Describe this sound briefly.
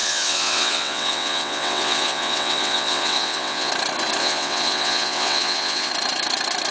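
Diesel engine of a ChTZ T-130M crawler bulldozer running under load with a rattling clatter as it pushes and packs chopped haylage.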